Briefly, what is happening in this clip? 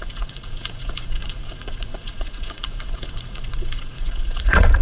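Heard underwater through a camera housing: faint low rumble and scattered small clicks.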